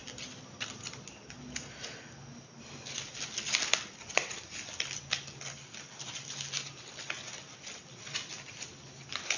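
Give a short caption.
Dry banana-plant straw strips rustling and crackling faintly as they are handled and woven, in many short scattered crinkles, over a faint low steady hum.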